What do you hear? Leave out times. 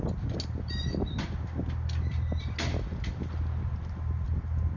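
Boom lift engine running at a steady low idle.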